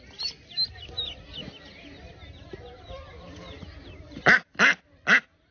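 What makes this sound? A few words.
duck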